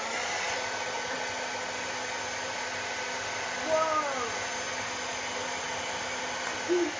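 Handheld hair dryer switched on, its motor spinning up over the first half-second, then blowing steadily with a constant rush of air and a faint hum, holding a ping pong ball up in its airstream. A brief falling tone comes about halfway through, and a short blip near the end.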